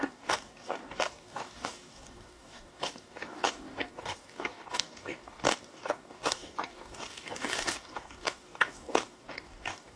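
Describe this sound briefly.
A person chewing food close to a clip-on microphone.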